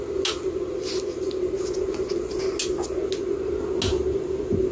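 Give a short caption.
Ryobi P117 battery charger clicking while charging an 18V P102 lithium-ion battery: about half a dozen sharp clicks at uneven spacing over a steady hum, a clicking the owner thinks is not normal.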